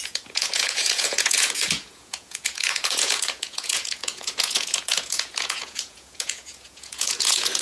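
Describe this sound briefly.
Plastic wrapper of a blind-bag collectible pencil-topper pack being crinkled and torn open by hand, in irregular crackling spurts with short pauses.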